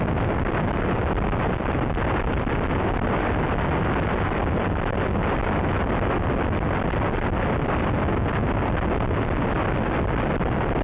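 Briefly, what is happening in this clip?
Loud, steady wind rush on the microphone of a camera mounted on a moving motorcycle, the rushing noise of riding at road speed with no breaks or separate events.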